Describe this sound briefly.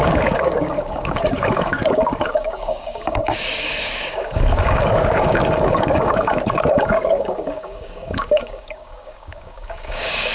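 Scuba regulator breathing heard underwater: a short hiss on each inhalation.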